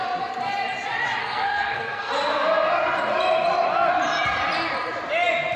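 A handball bouncing on the wooden floor of a sports hall, with shouting voices ringing in the hall and a brief shoe squeak near the end.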